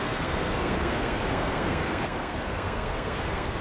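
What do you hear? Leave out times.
Sea surf washing over shallow tidal flats, a steady rushing noise mixed with wind on the microphone.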